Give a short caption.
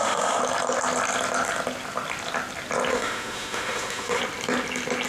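Liquid poured in a thin stream from a glass French press into a ceramic cup.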